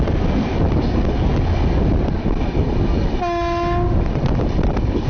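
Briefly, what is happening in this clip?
Express train running steadily at speed, with the rumble and clatter of wheels on the rails, heard from inside a moving coach.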